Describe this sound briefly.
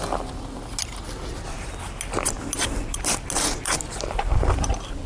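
Footsteps crunching on dirt and gravel.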